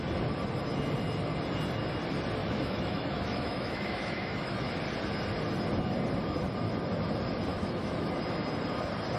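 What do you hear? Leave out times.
Airbus A380's four turbofan engines running at takeoff thrust, a steady loud jet noise with a thin whine held over it.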